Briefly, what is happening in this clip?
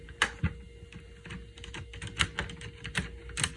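Small, scattered metallic clicks and ticks of a screwdriver working two brass screws out of a knitting machine carriage.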